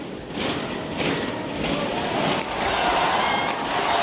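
Steady arena crowd noise through a fast badminton doubles rally, with several sharp racket strikes on the shuttlecock roughly a second apart.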